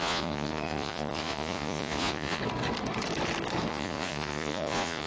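Plastic toy packaging crinkling and rustling with many small crackles as it is worked open by hand.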